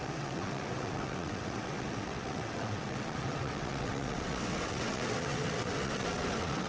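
Steady rushing noise with no distinct events, growing louder about four and a half seconds in.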